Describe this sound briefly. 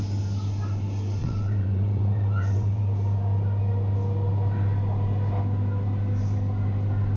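Interior running noise of a moving British Rail Class 314 electric multiple unit: a steady low electrical hum over wheel-on-rail rumble, with brief squeals from the wheels.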